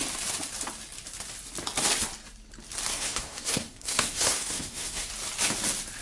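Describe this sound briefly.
Clear plastic shrink-wrap crinkling as it is cut with a knife and pulled off a cardboard box, in irregular crackles with two short lulls.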